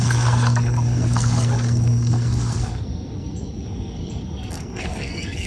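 A steady low hum that cuts off abruptly about three seconds in, leaving faint lapping of shallow water.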